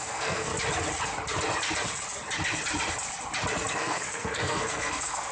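Passenger coaches of an express train rolling past at speed close by: a loud, steady rumble and rush of steel wheels on rail, with a rhythmic clatter about once a second as the coaches go by.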